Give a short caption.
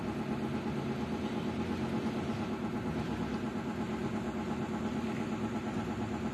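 Steady motor hum with a constant low drone that does not change, as from a running machine.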